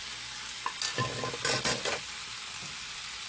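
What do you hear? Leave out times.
Spicy stir-fry (duruchigi) sizzling hard on a hot pan and cast-iron sizzling platter over a gas burner, the hiss starting suddenly and slowly easing off.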